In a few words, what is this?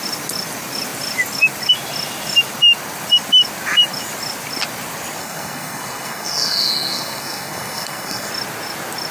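insect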